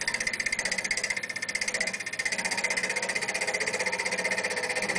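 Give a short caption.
A parting tool cutting into an off-center-mounted wooden goblet stem spinning on a wood lathe.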